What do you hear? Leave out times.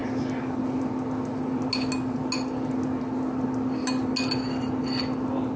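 Metal spoon clinking against a soup bowl.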